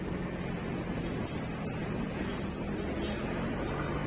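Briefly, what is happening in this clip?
Motorcycle engine running while riding, its note rising and falling a little with speed.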